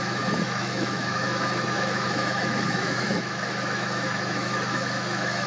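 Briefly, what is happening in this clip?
Steady low hum of an idling engine under a constant rush of wind noise.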